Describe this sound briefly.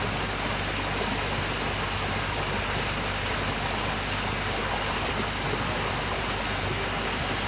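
Steady rushing of water and wind from a moving motorboat, with a low engine hum underneath.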